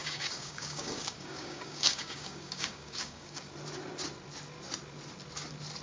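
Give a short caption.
Metal spoon stirring a light mix of peat and polystyrene foam beads in a plastic bowl: soft scratchy rustling with a few sharp clicks of the spoon on the bowl.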